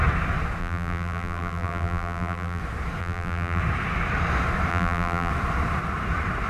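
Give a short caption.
Wind rushing over the camera's microphone during a paraglider flight.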